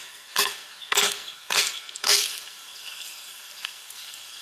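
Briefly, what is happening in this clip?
Repeated sharp strikes of a hand tool. A few scattered knocks come first.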